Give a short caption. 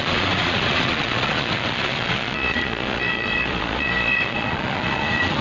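Rain and road traffic on a wet street: a steady hiss.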